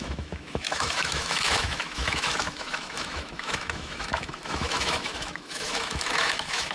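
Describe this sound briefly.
Dry fallen branches rustling, crackling and snapping as a person pushes through and handles them, with boots crunching in snow.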